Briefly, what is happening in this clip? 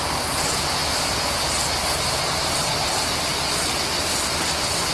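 Insects chirring steadily in the roadside vegetation.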